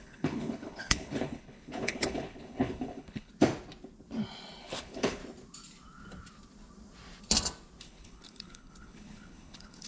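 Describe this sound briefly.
Scattered metal clicks, clinks and knocks of pliers working a hose clamp on a minivan's coolant pipe, with a few sharper knocks spread through.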